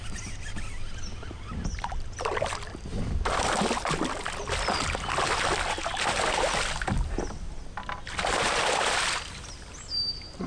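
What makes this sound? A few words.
fish splashing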